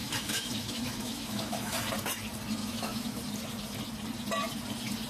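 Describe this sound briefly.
Puff-pastry empanadas deep-frying in hot oil in a steel wok: a steady sizzle. There are a few sharp knocks of a metal ladle against the wok.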